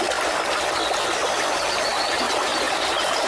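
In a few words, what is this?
songbird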